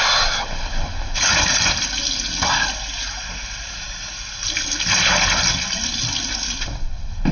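Rustling of bedding and clothing in several noisy surges as a person tosses in bed and gets up, with a soft thump near the end.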